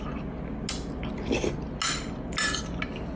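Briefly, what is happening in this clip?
Metal spoon clinking and scraping against a glass baking dish as misua noodle soup is scooped up, with chewing in between. The clicks come irregularly, sometimes several in quick succession.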